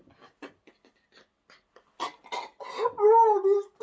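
A man laughing helplessly: faint short gasps at first, two loud bursts about two seconds in, then a long wavering high-pitched laugh.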